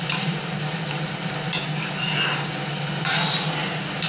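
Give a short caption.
Steel ladle stirring a boiling curry in a steel pan, with several sharp clinks and knocks of metal on metal spread irregularly through the stirring, over a steady low hum.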